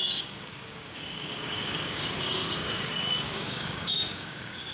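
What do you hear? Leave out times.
Busy traffic on a rain-wet street: short vehicle horn honks repeatedly over a steady hiss of tyres and engines.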